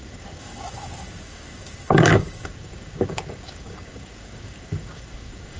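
A short, loud clatter about one and a half seconds in, followed by a few faint clicks, over quiet room tone.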